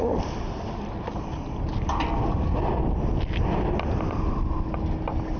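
Wind buffeting the microphone, with a few sharp clinks and knocks as a fishing magnet with a steel bar stuck to it is pulled up out of the river.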